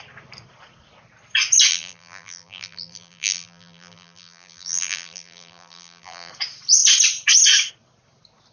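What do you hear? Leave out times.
Baby long-tailed macaque screaming in repeated high-pitched squeals.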